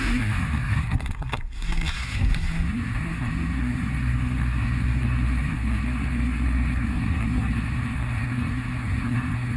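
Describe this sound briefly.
Snowmobile engine on a tipped-over sled.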